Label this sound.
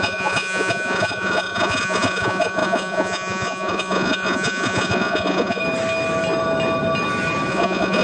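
steam locomotive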